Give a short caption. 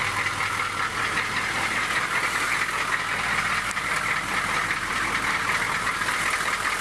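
GM 6.2 L diesel V8 of a K5 Blazer idling steadily.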